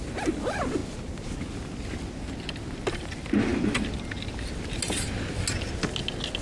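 Gear being handled at a plastic bucket close to the microphone: rustling, small clicks and knocks, a brief squeak about half a second in and a louder thump about three and a half seconds in, over a steady rush of background noise.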